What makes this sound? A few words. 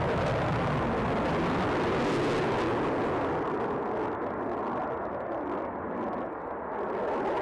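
jet engine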